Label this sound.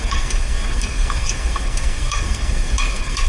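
turbo wastegate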